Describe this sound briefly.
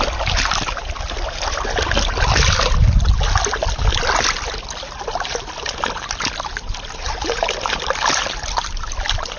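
Lake water lapping and splashing over flat shoreline stones, trickling and bubbling as small waves wash across the rock and drain back, with many small sharp splashes.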